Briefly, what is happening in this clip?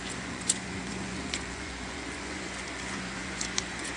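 Pink glitter slime being squeezed and poked by fingers, giving soft, irregular sticky clicks and pops. A steady low hum runs underneath.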